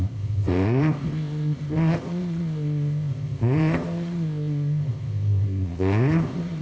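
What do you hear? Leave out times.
A 2013 Ford Fiesta's engine free-revving through a full exhaust system.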